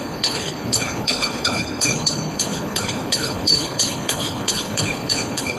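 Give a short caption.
Chopstick tapping against a dish.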